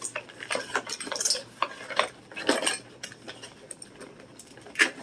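Toy packaging of cardboard and hard plastic being worked open by hand: irregular clicks, crackles and rustles as a plastic toy is pulled out of its box, with a sharper click about five seconds in.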